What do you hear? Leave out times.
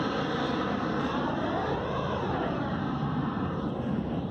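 An aircraft flying low overhead.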